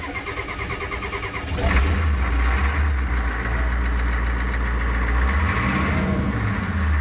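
Ford 7.3 IDI diesel V8 started after its glow-plug wait: the starter cranks rhythmically for about two seconds, then the engine catches and settles into a steady idle.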